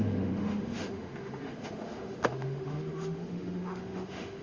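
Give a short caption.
Felt-tip marker squeaking and scratching over plastic shrink-wrap in short strokes as numbers are written on boxes.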